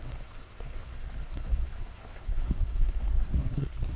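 An insect, cricket-like, chirping in a fast pulsing trill that breaks off about two seconds in and comes back briefly near the end, over a low rumble.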